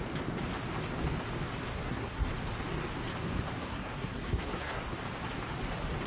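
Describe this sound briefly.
Steady rain falling in a thunderstorm.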